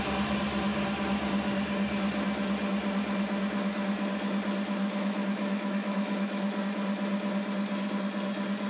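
Tattoo machine buzzing steadily as its needle works ink into the skin.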